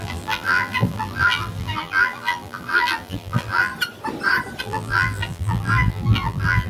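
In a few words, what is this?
chicken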